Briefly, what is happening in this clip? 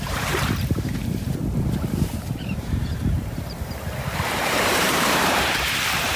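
Outdoor beach ambience: wind rumbling on the phone's microphone over the soft wash of small waves at the shoreline.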